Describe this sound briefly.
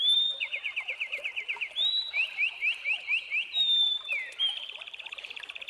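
A small songbird singing two long songs, each a chain of different rapid trills and quickly repeated notes.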